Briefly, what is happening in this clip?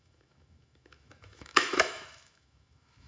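Plastic container of small foam beads opened and tipped.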